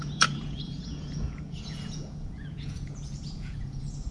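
Birds chirping and calling over a steady low background rumble, with one sharp click about half a second in.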